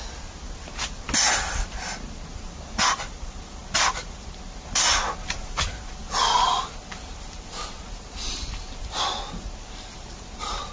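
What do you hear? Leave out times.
A man breathing hard after strenuous exercise.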